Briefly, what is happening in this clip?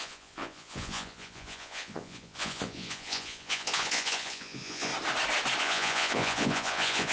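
Paint being scrubbed and smeared onto a canvas with a brush and by hand, in many quick rubbing strokes.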